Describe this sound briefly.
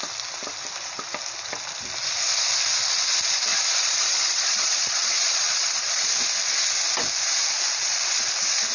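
Chopped onions and ginger-garlic paste sizzling in hot oil in an aluminium karahi, stirred with a wooden spatula that scrapes the pan.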